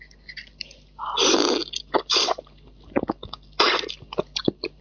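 Wet mouth sounds of eating raw shrimp: three loud slurps as the contents of a raw shrimp head are sucked out, then many short wet clicks of chewing and lip smacks.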